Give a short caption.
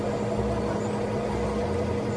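Dog-tag engraving machine running while it engraves a name into a tag: a steady mechanical hum and whir with a pulsing low rumble.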